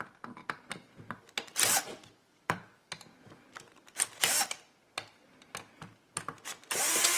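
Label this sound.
cordless drill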